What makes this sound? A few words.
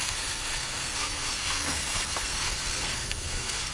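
wind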